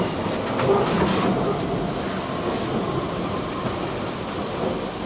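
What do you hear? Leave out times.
Stockholm metro train heard from inside the car, running at speed.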